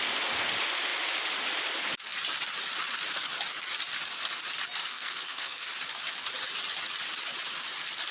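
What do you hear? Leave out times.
Hail pelting the ground in a heavy hailstorm: a dense, steady patter of small hard impacts.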